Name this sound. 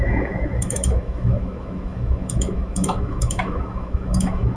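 computer click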